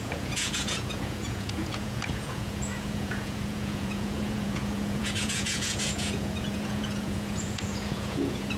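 Small birds at a suet feeder: two short bursts of rapid chattering, each about a second long, with a few high thin call notes and a couple of sharp clicks between them.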